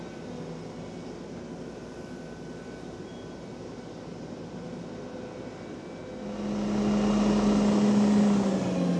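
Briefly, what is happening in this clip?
Heavy diesel road-construction machinery running with a steady droning hum.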